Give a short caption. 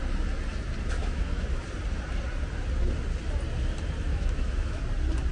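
Street ambience: a steady low rumble of traffic.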